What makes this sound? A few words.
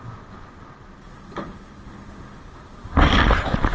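fishing net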